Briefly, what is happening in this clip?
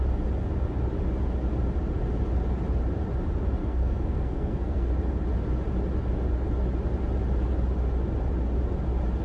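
Car driving at highway speed: a steady low rumble of tyres on the road and engine.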